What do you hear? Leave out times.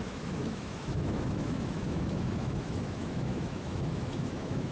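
Steady rain with thunder rumbling deep and low.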